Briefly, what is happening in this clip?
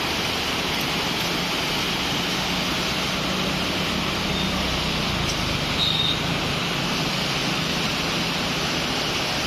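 Steady rushing of a flooded river's fast current, an even roar of water with no breaks.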